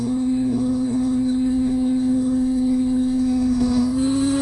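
CNC router spindle motor running at speed, a steady high whine with a noisy hiss beneath it; the pitch steps up slightly about four seconds in.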